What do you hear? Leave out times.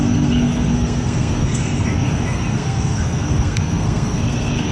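Outdoor backyard ambience: a steady high-pitched insect drone over continuous low background noise, with small birds chirping now and then, in a few short bursts.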